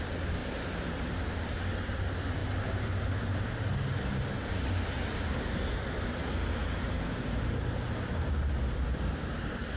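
Steady road-vehicle noise with a low rumble that swells and fades a little.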